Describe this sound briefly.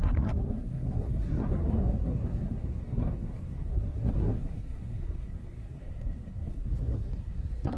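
Wind buffeting the microphone of a camera on a moving motorbike, in loud irregular gusts, with the bike's engine and road noise running underneath.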